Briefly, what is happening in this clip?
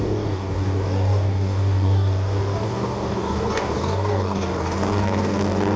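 Race vehicle engines idling steadily under crowd chatter, in several cuts that change the engine note abruptly.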